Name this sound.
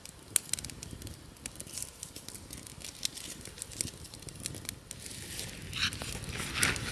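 rustling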